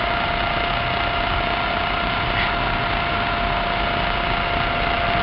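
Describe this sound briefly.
Maserati Cambiocorsa's V8 engine heard from inside the cabin while lapping a race track, its note swelling and easing as the driver accelerates and lifts through the corners.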